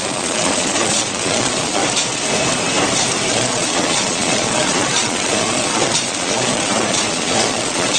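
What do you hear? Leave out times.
Automatic hamburger packaging line running: conveyor and film-wrapping machine giving a steady mechanical clatter full of small rapid ticks.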